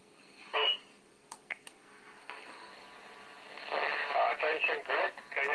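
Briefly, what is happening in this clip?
Yaesu FT-817 transceiver speaker receiving a 10-metre FM repeater: thin, band-limited voices of distant stations, hard to make out, broken by bursts of hiss as signals drop in and out.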